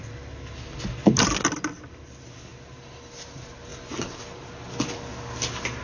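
Handling noise of small hard objects on a granite countertop: one louder knock about a second in, then scattered light clicks, over a steady low hum.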